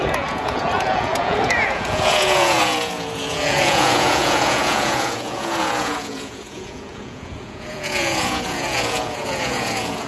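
NASCAR Xfinity stock cars' V8 engines passing the grandstand one after another, each engine note dropping in pitch as the car goes by, with a crowd cheering and shouting over them.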